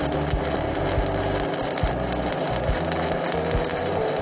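Stick-welding arc crackling with irregular sharp pops as a 3 mm UONI 13/55 basic-coated electrode burns on a steel pipe, fed by a Wert Mini 200 inverter through a homemade choke. The arc holds, but not very well.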